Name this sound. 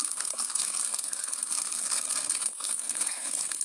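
plastic packet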